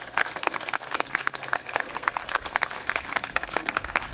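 Audience applauding, a dense patter of hand claps at the end of a storytelling performance.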